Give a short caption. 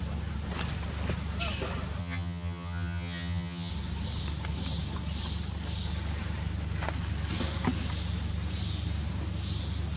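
Steady, high-pitched insect drone, with scattered short clicks and rustles of leaf litter.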